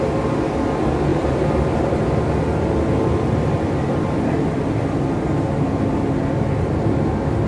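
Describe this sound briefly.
Steady loud drone of a car ferry's diesel engines running while the ship lies moored, a dense low hum with a few steady tones in it.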